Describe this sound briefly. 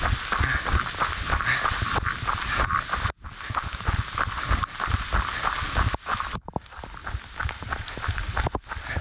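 Rain and wind on a wet camera microphone during a hard run: a steady, heavy rumble with crackling patter over it, the sound cutting out briefly several times.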